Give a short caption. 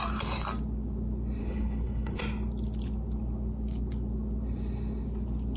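Metal spoon working through dumplings in an enamelled pot.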